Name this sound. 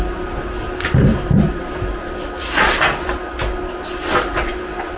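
book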